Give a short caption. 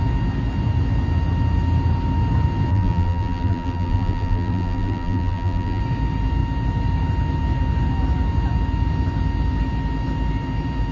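Airbus A321neo engines at takeoff thrust heard from the cabin beside the wing: a loud, steady rumble with a steady high fan whine. The heavy low rumble of the takeoff roll eases after liftoff, and the sound slowly grows quieter during the climb.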